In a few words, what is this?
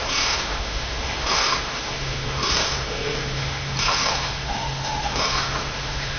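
hand tool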